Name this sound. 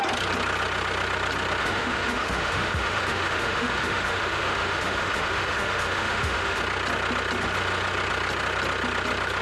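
electric motor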